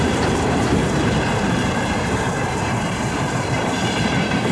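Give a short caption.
Freight wagons rolling past on 1520 mm broad-gauge track: a steady rumble and clatter of the wagon wheels over the rails, with a faint thin squeal from the wheels.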